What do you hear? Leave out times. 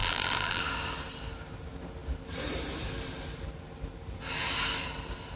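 Woman's deep, paced yoga breathing.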